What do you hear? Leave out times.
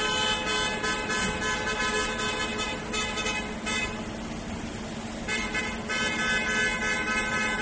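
Vehicle horns honking in two long blasts.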